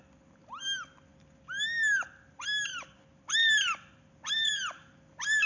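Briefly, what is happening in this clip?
Young kitten mewing over and over.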